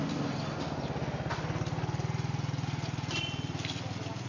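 A small engine idling with a fast, steady chug. A few short clicks and a brief high squeak sound above it.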